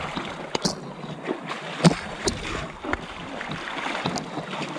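Muddy river water splashing and sloshing around elephants being bathed, with a string of sharp splashes, the loudest about two seconds in.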